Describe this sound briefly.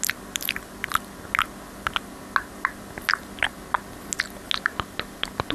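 ASMR mouth sounds made right into an earphone-cable microphone held at the lips.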